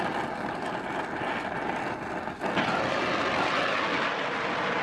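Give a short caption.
Brazing torch flame burning with a steady loud hiss as brass is built up on a cast-iron piston.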